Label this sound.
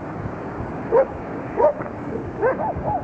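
dog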